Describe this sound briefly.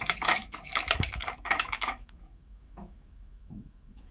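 Plastic cat treat puzzle rattling and clicking as a cat paws at it: a few clicks.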